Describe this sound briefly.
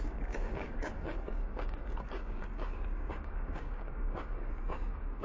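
Close-miked chewing and biting of boiled pork rib meat, with many small wet mouth clicks scattered throughout.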